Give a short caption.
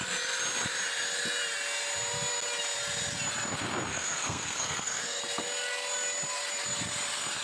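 Electric angle grinder fitted with a sanding disc, running with a steady high whine and sanding wood.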